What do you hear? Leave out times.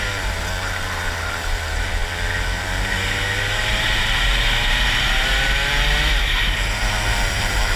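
Rotax Max 125cc single-cylinder two-stroke kart engine at racing speed, its revs rising and falling with the corners.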